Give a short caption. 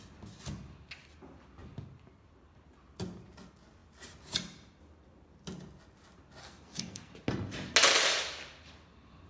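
Handling noise of a cardboard lid and a steel wire rod on a plastic bucket: scattered light knocks and taps.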